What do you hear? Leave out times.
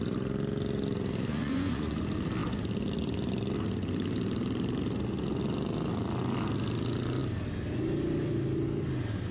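Sport motorcycle engine running under the rider through city traffic, its pitch rising and falling repeatedly as the throttle opens and closes and the gears change.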